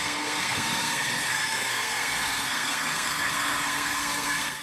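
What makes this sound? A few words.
power tool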